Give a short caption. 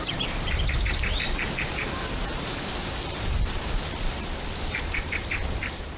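Wild birds singing and calling.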